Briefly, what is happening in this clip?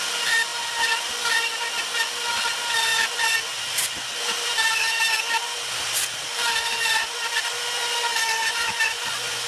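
RotoZip spiral saw running at high speed, its bit cutting a bowtie inlay recess into the corner of a wooden picture frame. It makes a steady high whine with a few sharp ticks.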